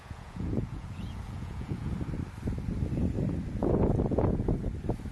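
Wind buffeting the phone's microphone outdoors: irregular low rumbling gusts that swell about half a second in and are strongest around three and a half seconds in.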